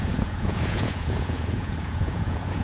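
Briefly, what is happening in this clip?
Wind buffeting the microphone and water rushing past the hull of a small sailboat under way, over a steady low hum from its inboard diesel while motor-sailing, with a few short splashes or knocks.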